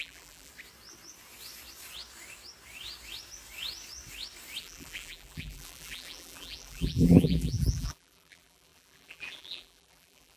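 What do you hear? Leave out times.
Scarlet minivets calling.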